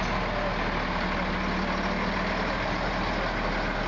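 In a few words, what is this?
fire truck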